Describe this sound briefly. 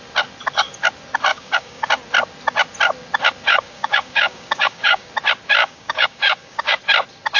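Male red-legged partridge used as a caged decoy, calling to lure a wild male.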